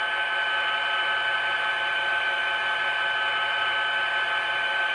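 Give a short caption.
ESU LokSound decoder in an N scale Kato SDP40F model locomotive, playing a steady diesel-engine idle through the model's small speaker while the locomotive stands still.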